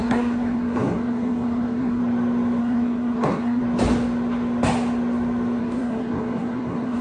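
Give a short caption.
Microwave oven running with a steady hum.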